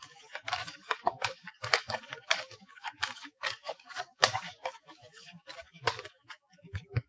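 Oracle cards being drawn from the deck and handled, a run of quick, irregular clicks and rustles that thins out near the end.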